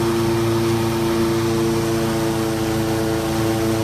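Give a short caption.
Airboat's engine and big air propeller running at speed.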